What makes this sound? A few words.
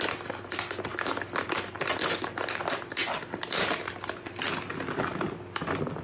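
knife chopping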